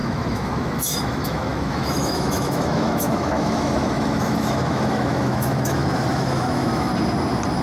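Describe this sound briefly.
Škoda 30T ForCity Plus low-floor tram running past on its rails.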